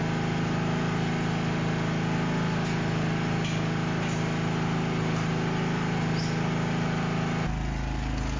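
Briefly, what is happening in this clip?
Log splitter's small gas engine running steadily.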